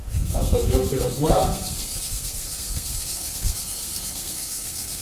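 A short untranscribed voice phrase early on, then a steady scratchy hiss.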